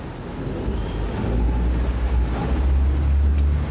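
A loud, low rumble that swells about one and a half seconds in and holds.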